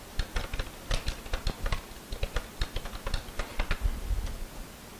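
Typing on a computer keyboard: quick, irregular key clicks that stop shortly before the end.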